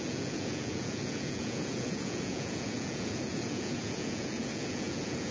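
Steady rush of fast, high-flow river water spilling over a low concrete weir.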